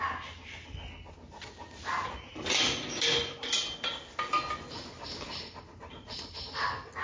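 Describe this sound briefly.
Golden retriever panting in short breathy bursts.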